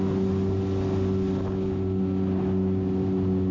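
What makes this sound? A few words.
motorboat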